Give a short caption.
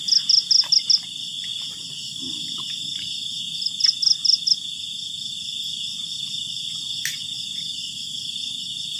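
Night insect chorus: a steady high-pitched drone.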